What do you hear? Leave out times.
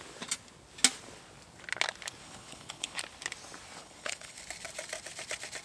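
Hot water poured into a steel camping mug.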